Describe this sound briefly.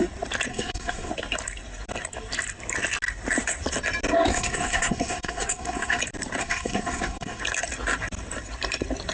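A person chewing mouthfuls of rice and curry eaten by hand, with irregular short wet mouth clicks, and fingers mixing rice on a plate in between.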